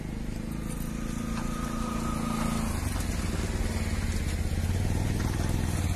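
An engine running steadily with a low throb.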